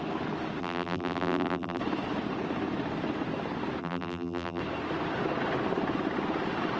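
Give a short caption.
Coast Guard helicopter hovering low over the water, with a steady, loud noise of rotors and engines.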